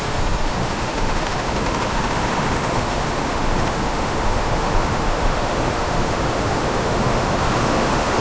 Rue de Beauregard, Saint-Bonnet-le-Chastel, France - Scary field recording
Wind, bells, tree craking, strange noises in the evening in the forest. I had to leave I was so scared.
France métropolitaine, France, 28 August 2021